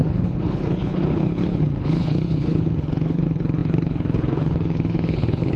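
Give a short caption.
Suzuki Raider R150's single-cylinder four-stroke engine running while the motorcycle is ridden, picked up close by a helmet chin-mounted microphone. The engine note is mostly steady and shifts a little in pitch with the throttle a few times.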